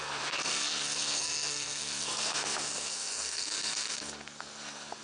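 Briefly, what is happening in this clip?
A long cast with a surf-casting rod.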